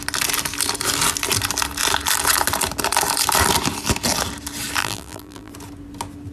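Panini football card pack's wrapper being torn open and crinkled, crackling densely until about four and a half seconds in, then a few light clicks as the cards are handled.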